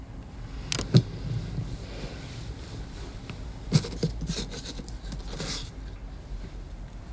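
Rustling and scraping of bedclothes being moved, with a few light knocks about a second in and again at about four seconds.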